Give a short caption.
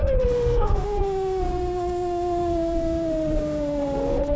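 Two domestic cats yowling at each other in a standoff: long, drawn-out, overlapping wails that slide slowly down in pitch.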